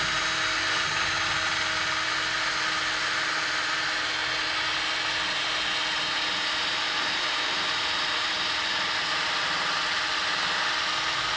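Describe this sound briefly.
Cordless drill spinning a sanding drum.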